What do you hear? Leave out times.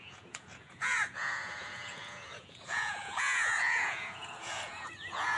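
A flock of house crows cawing.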